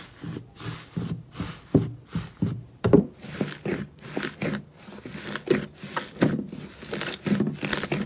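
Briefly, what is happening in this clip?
Handled slime. First, a white slime studded with beads is stretched and torn apart with a dense, continuous crackle.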